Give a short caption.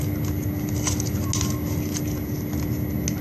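Scissors cutting plastic drinking straws.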